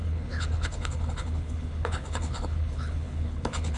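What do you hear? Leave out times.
A poker chip scraping the coating off a paper lottery scratch-off ticket: several bursts of quick rasping strokes, one number spot at a time, over a steady low hum.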